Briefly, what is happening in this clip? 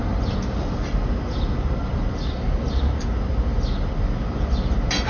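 Metal forks and spoons clinking against plates and bowls while eating.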